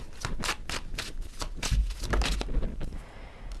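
A tarot deck being shuffled in the hands: a quick run of crisp card flicks and slaps, about eight a second, that thins out and goes quiet before three seconds in.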